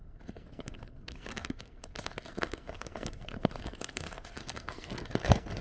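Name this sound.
paper bag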